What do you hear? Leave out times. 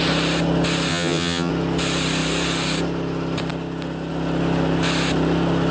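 Gas engine of a Titan PowrTwin 6900XLT airless paint sprayer running steadily.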